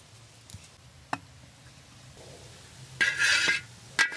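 A kadai of hot ghee mixture being lifted and poured onto pulled soan papdi sugar strands: a few faint knocks, then two short loud bursts of metal scraping against the pan, about three and four seconds in.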